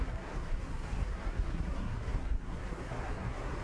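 Storm wind buffeting the microphone in a continuous low rumble, with heavy storm surf behind it.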